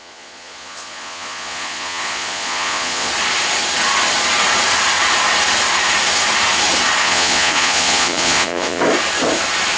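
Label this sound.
rifle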